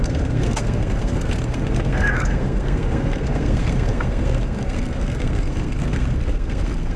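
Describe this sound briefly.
Steady engine and road noise inside a vehicle on a gravel road.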